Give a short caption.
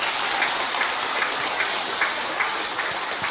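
Audience clapping: a dense, steady patter of many hands applauding.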